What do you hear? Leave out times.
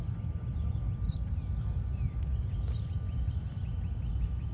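Outdoor ambience: a steady low rumble with faint, scattered bird chirps and a thin steady tone, with no speech.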